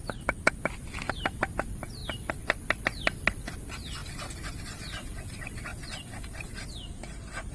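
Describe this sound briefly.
Wild birds calling in open grassland.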